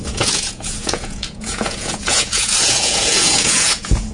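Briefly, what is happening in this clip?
Paper being torn by hand into a strip with a rough, deckled edge, in two long tears with small rustles and taps of handling between them.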